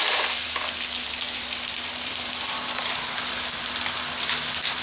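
Onion, pepper and tomato sofregit frying in a large paella pan: a steady sizzle with scattered crackles and spits, a little quieter after the first half-second.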